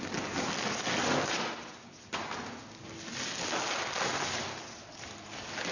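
Corrugated cardboard packaging being cut with a knife and torn open by hand, in several rough tearing stretches, one starting abruptly about two seconds in.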